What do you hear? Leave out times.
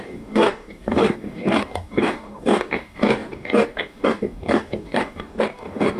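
Close-miked biting and chewing of raw green pepper: a dense run of crisp crunches.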